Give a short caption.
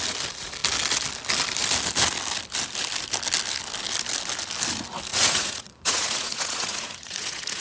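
Thin clear plastic packaging crinkling and rustling as it is handled and pulled around a camera.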